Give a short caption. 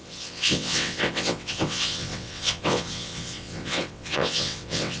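Paper and cardstock being handled on a cutting mat: scattered light taps and rustles as an index card is slid into place and pressed down.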